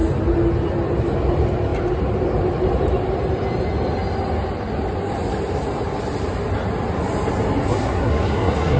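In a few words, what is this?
train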